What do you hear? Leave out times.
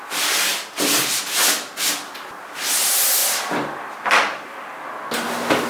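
Hands handling things on a desk.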